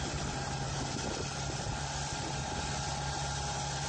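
Diesel engine of a small crawler dozer running steadily with its blade pushed into dirt, an even low hum with no changes in pitch.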